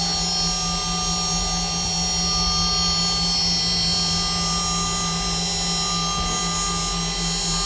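A 2.2 kW water-cooled CNC spindle, driven by a VFD, spinning unloaded at about 24,000 RPM. It makes a steady whine of several high-pitched tones over a low hum, which sounds a bit like a spaceship.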